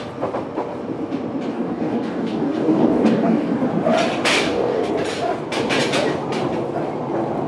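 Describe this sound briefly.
Fukuoka City Subway 1000N-series train running, heard from inside the car.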